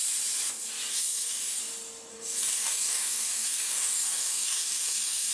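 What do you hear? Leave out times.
Handheld plasma cutter hissing steadily as its arc cuts through 14-gauge steel sheet.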